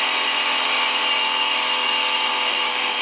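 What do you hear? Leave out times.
Einhell cordless electric chainsaw running at full speed with a steady high whine from motor and chain, its chain cutting into a whole pineapple.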